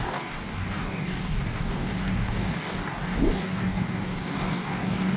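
Low, steady lakeside ambience: lake water lapping and trickling against a wooden dock.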